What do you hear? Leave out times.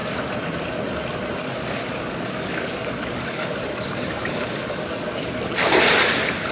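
Swimming-pool water lapping and sloshing around a swimmer.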